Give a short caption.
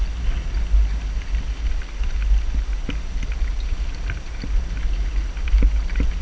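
Wind rumbling on a helmet-mounted camera's microphone while riding a mountain bike over a rocky dirt trail, with tyres crunching on gravel and frequent clicks and rattles from the bike over bumps.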